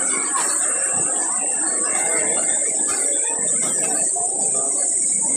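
Steady high-pitched chirring of crickets, with a crowd's background chatter beneath.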